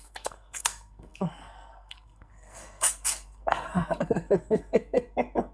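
Wet mouth clicks and lip smacks from people eating with their fingers, then two sharp bursts of breath about three seconds in. A quick run of short voiced pulses, about five a second, fills the last two seconds.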